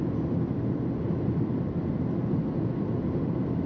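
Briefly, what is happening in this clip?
Steady cabin noise inside a Boeing 737-800 during descent: rushing air along the fuselage blended with the low hum of its CFM56-7B engines, with a faint steady tone above it.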